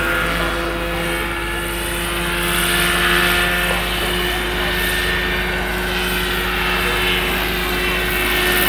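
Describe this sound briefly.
Electric RC scale-model Bo 105 helicopter (Roban Superscale 800, Hacker 12S electric motor) in flight: a steady hum and whine from its rotors and electric drive.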